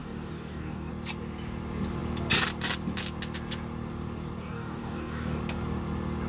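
A steady low mechanical hum with scattered sharp clicks and a short clatter of clicks about two and a half to three and a half seconds in.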